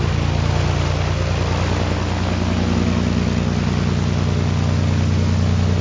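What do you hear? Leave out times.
GippsAero GA8 TC-320 Airvan's turbocharged Lycoming six-cylinder engine and propeller running steadily at low power as the aircraft taxis.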